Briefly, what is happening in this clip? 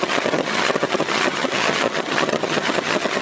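Daylight fireworks barrage: a dense, continuous rattle of firecracker bangs and crackling from shells bursting overhead, with no let-up.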